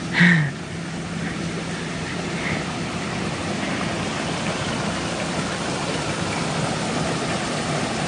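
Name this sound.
creek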